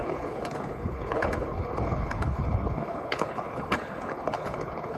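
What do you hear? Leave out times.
Skateboard rolling on rough concrete, a steady rumble that swells at times, broken by many sharp clacks of the board hitting the ground as the skater ollies onto a ledge and tricks off it.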